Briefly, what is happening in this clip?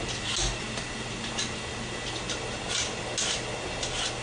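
Korean radish (mu) being peeled off to the side.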